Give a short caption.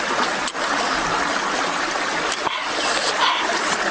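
Steady rush of running water, like a stream.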